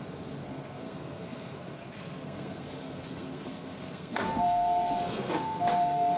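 Hong Kong MTR M-Train door-opening chime: a clunk, then a two-note chime, high then low, sounding twice as the doors open. This plays over the steady running hum of the train at the platform.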